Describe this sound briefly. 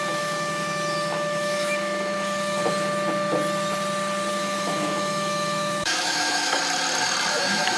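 Workshop noise while a hardwood bed frame is assembled.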